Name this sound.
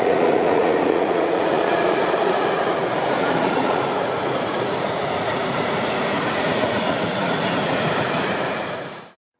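freight train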